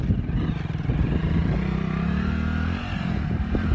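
Hero Splendor motorcycle's single-cylinder four-stroke engine revving as the rider spins the rear wheel in wet mud in tight circles. The revs climb from about one and a half seconds in, then drop back near three seconds.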